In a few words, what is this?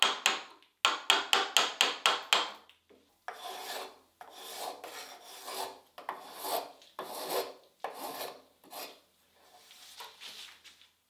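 woodworking hand tool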